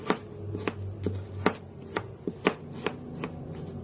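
A Cuisinart kitchen knife chopping through a crumbly block of solidified paint. Its blade taps sharply on the hard surface beneath in a string of about nine uneven strokes.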